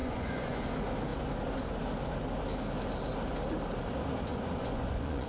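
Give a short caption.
Off-road 4x4 driving over a snowy track: steady engine and drivetrain noise with a low rumble, broken by occasional light knocks and rattles.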